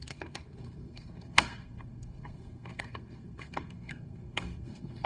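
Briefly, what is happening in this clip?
Hands handling a toy helicopter's box, plastic parts and paper instruction sheet.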